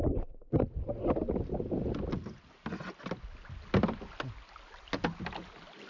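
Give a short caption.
Submerged action camera dragged through river current on its tether.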